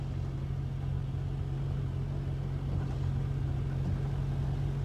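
The engine of the vehicle carrying the camera, running steadily at low speed as it moves slowly along a waterlogged road, heard from on board.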